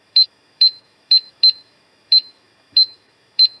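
Light-gate data logger ('beepy box') beeping each time the light gate's infrared beam is blocked, here by a passing hand and then a sheet of paper. Seven short, high-pitched beeps at uneven intervals, each a quick double pip.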